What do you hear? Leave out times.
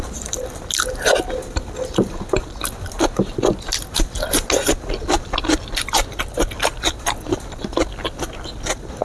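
Close-miked chewing and mouth sounds of a person eating smoked pork and sticky rice by hand: many short, irregular wet clicks and smacks, picked up by a clip-on microphone.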